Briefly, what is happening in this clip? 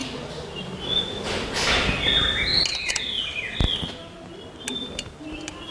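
Flywheel bolts being fitted and turned by hand on an engine flywheel: a few sharp metal clicks and clinks.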